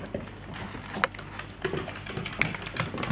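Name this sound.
dog claws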